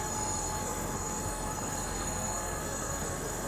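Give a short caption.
Dump truck's hydraulic lift pump running under load as it raises the bed.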